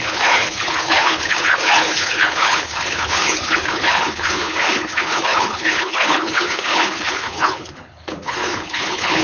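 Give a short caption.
A cow being hand-milked: jets of milk squirting from the teats into a steel pail in a fast, steady run of hissing spurts.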